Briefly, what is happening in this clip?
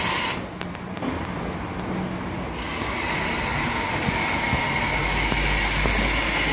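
Model tram running on its layout track: a steady whirring hiss from the small electric motor and wheels, with a few sharp clicks along the way.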